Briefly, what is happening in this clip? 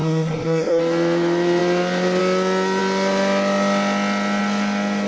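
Race car engine heard from inside the cockpit, running hard throughout.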